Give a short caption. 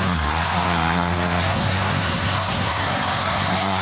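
Tandem paramotor's engine and propeller opened up for the takeoff run.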